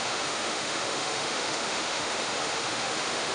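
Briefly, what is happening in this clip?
Steady rain falling on gravel ground and plants: an even, unbroken hiss that holds at the same level throughout.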